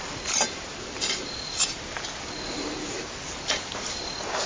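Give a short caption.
A small metal coal shovel and tongs scraping up hot coals and clinking against the cast-iron lid of a Lodge camp Dutch oven as coals are heaped on top. The sound is a string of scattered sharp clinks with soft scraping between them.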